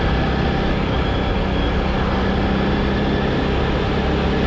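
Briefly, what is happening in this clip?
Steady engine drone and road noise of a moving vehicle, heard from inside the cabin while it travels at an even speed.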